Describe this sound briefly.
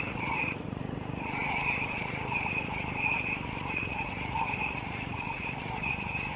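Fishing reel being cranked to reel in line.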